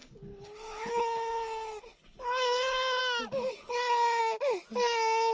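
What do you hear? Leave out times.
A baby crying.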